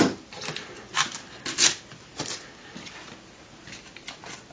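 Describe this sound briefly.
Blue painter's tape being stretched, torn and pressed down around a glued-up six-sided wooden column to hold the joints tight: a run of short crackling rips and rubs.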